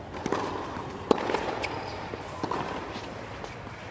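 Tennis ball being hit during a point: a few sharp pops, the loudest about a second in and another at the end, over the steady background noise of the crowd and court.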